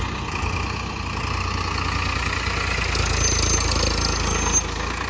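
Diesel tractor engine running steadily with a low rumble.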